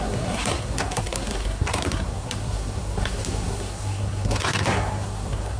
Nördliche Innenstadt, Potsdam, Germany - Nightingale floor - a pressure of creaks, squeaks and groans
Walking over the spectacularly creaky floor of the disused library/sports hall in ZeM (Brandenburgisches Zentrum für Medienwissenschaften - Brandenburg Media College). This impressive building is a legacy from the DDR, now used as a college but scheduled for demolition in the future. This recording was made walking over the wooden floor in the near dark trying to avoid empty shelves and somewhat precarious piles of discarded items stacked there. The idea of the 'nightingale floor' comes from Japan, where such a creaky floor was used to forewarn of approaching people and guard against attacks by stealthy assassins.